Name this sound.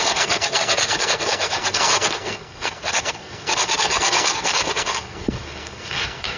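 paintbrush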